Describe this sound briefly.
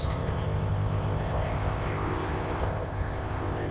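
Ducati Scrambler motorcycle's L-twin engine running steadily under way.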